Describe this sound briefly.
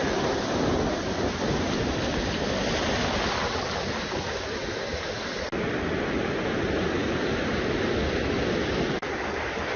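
Ocean surf washing in over a sand and pebble beach, a steady rush of waves with wind buffeting the microphone. The rush shifts abruptly a few times.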